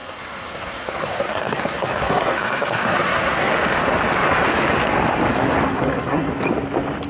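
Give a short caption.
Jeep Gladiator pickup driving past on a dirt track, its tyres crunching and crackling over gravel.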